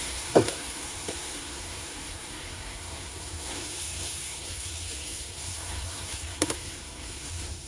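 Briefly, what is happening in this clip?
Water sizzling and hissing on the hot metal of a newly made stove, poured on to lift off rust and dirt; the hiss eases slowly.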